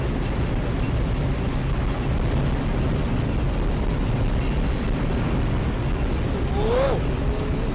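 Steady road and engine noise of a moving car heard from inside the cabin on a dash cam, with a short voice-like sound sliding up and down near the end.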